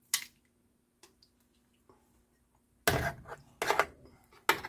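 Metal kitchen tongs clicking and knocking against a metal roasting pan while a raw chicken breast is set in place: one short clack about half a second in, then a few more short handling sounds in the last two seconds.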